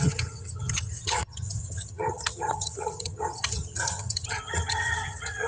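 A rooster crowing once, a pitched call of about a second and a half starting past the middle, over scattered faint clicks.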